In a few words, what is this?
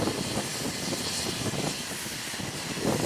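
steam locomotive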